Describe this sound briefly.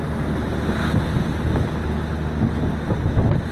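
Sailboat under way in strong wind and whitecapped waves: wind and water rush over a steady low drone.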